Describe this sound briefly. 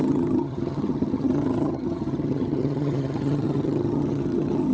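Dirt bike engine running while riding, its pitch rising and falling with the throttle.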